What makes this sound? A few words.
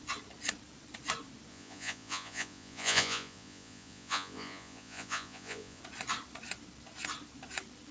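clicks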